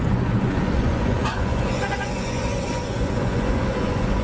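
Engine and road noise of a bus running at highway speed, with a horn sounding briefly about two seconds in.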